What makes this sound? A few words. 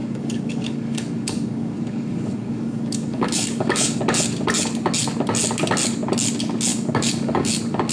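ratchet wrench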